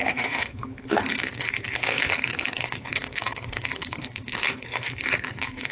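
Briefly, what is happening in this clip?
Plastic trading-card pack wrapper being torn open and crinkled in the hands.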